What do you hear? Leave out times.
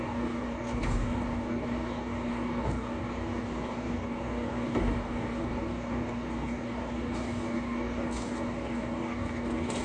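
Mack LEU garbage truck's engine idling steadily, with a few sharp thumps and knocks as bulk items are thrown into the front-mounted Curotto Can.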